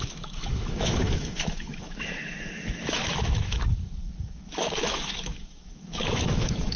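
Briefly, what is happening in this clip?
Footsteps swishing through long grass and a jacket rubbing against the microphone, with irregular knocks and scrapes from handling a landing net and rod.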